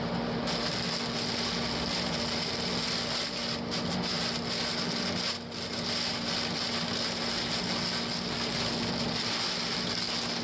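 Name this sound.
plastic bag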